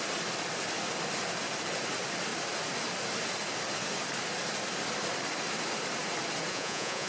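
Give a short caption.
Whitewater of a tidal rapid rushing steadily at close range, a continuous noise of breaking, churning water from a standing wave during a very large tidal flow.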